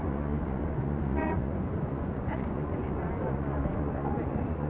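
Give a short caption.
Busy city street ambience: a steady din of traffic and many voices.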